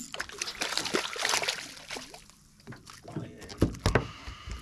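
A freshly landed grunter flapping and thudding on a boat's carpeted deck, with the heaviest thumps about three and a half seconds in, among smaller knocks.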